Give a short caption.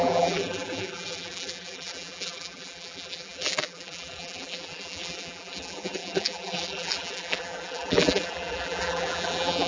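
Traffic passing on a highway.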